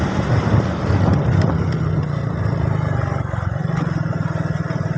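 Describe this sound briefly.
Motorcycle engine running steadily under way, with rushing noise from the ride.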